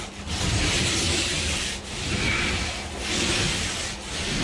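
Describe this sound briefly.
Paint roller on an extension pole rolling paint across a plasterboard ceiling.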